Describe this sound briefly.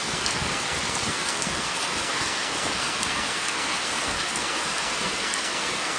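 Steady rain with two thunder rumbles.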